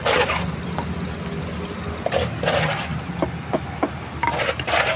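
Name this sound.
scoop scraping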